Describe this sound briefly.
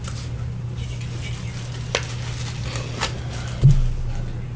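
1984 Topps cardboard hockey cards being handled and sorted: soft rustling and sliding with a couple of sharp clicks.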